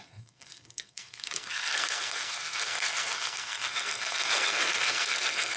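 Plastic packet of dry noodles crinkling as the noodles are shaken out into a pot of soup, a steady rustle starting about one and a half seconds in after a few light clicks.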